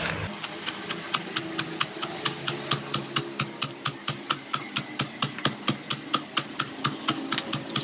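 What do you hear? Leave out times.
Wooden pestle pounding cassava leaves and raw spices in a mortar.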